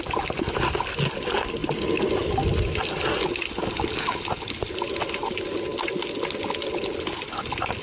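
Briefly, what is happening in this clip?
Underwater sound picked up by a waterproof camcorder's microphone while snorkeling over a reef: muffled watery swishing with many scattered sharp clicks and crackles throughout.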